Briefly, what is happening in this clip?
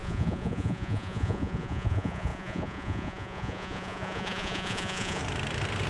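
Gas snow blower's small engine running steadily.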